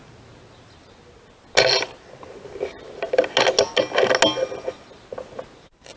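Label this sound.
gunshot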